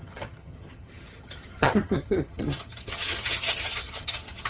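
Foil trading-card pack wrapper crinkling as it is handled and pulled open by hand, thickening into dense crackling from about three seconds in. There is a brief murmur from a voice about two seconds in.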